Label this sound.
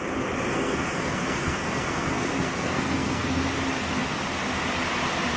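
ambient noise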